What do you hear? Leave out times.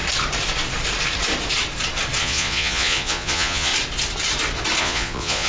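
Party garland rustling and crinkling as it is handled and pressed against a wall, a run of short irregular rustles.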